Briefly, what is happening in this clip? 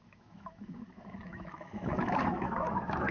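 Scuba regulator breathing underwater.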